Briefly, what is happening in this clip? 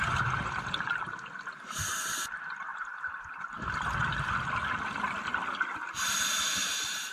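Scuba diver breathing through a regulator underwater.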